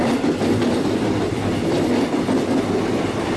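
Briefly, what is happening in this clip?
A train running past on the track, its wheels clattering over the rail joints.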